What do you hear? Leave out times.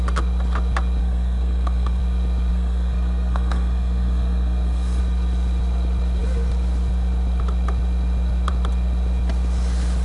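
Room tone: a steady low hum with a few faint, scattered clicks and taps.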